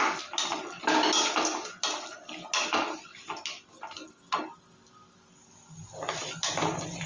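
Spatula scraping and knocking against a kadhai while stirring chopped dry fruits frying in ghee: irregular scrapes and taps, a short lull a little past the middle, then busier stirring near the end.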